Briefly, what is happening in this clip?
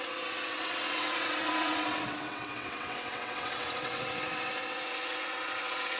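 Radio-controlled scale Bell LongRanger helicopter built on a T-Rex 600, flying: a steady rotor and drivetrain whine.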